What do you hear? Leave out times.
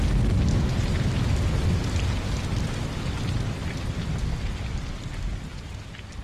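Heavy rain pouring down.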